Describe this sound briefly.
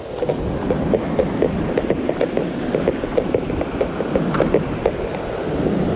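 Surf washing over a sandstone rock shelf, with wind buffeting the microphone and footsteps on rock as short irregular ticks.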